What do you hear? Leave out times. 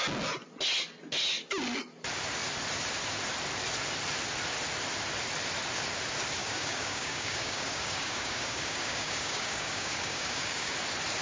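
Heavy rain pouring down steadily, an even hiss of rain on leaves, the ground and roofs.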